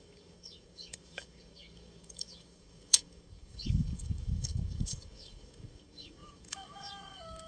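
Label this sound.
pruning saw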